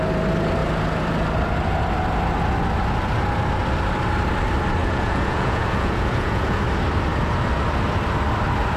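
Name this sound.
kart engine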